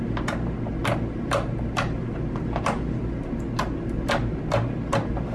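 Pink slime being poked and pressed with the fingertips, giving about a dozen sharp, irregular clicks and pops as air pockets in it burst.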